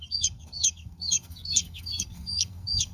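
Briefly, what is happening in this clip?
Baby chicks peeping without a break.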